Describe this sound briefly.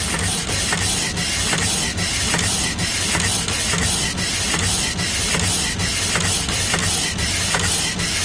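Canon PIXMA MX922 inkjet printer printing onto a PVC card fed through its card tray.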